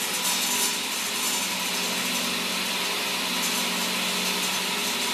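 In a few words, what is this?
table saw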